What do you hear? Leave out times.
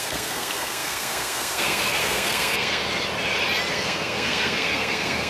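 Paddle boat under way on the river: a steady wash of wind and churned water with a low mechanical hum.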